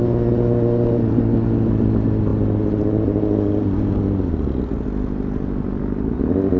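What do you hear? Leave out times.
Kawasaki Ninja ZX-6R's inline-four engine with an Akrapovic exhaust, under way and heard from inside a bag.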